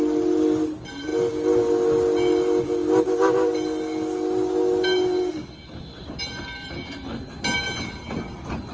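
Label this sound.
steam train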